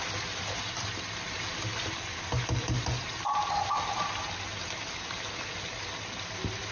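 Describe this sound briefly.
Chicken pieces sizzling as they fry in oil in a wok, stirred with a spatula.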